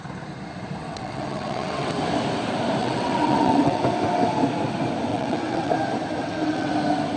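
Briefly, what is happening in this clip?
Calgary CTrain Siemens S200 light rail train pulling into a station.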